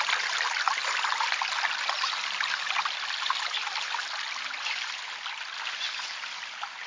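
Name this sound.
stream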